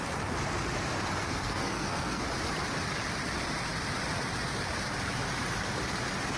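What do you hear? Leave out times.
Steady rushing and splashing of water from a backyard pool and spa, the spa's water churning.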